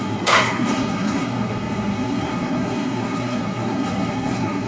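One short, sharp clack about half a second in, then a steady low background hum.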